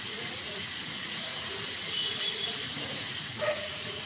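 Pressure cooker whistle venting steam: a steady, loud hiss.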